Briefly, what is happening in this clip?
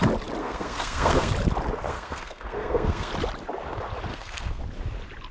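Water splashing as someone moves through shallow marsh water, in uneven strokes, with wind on the microphone.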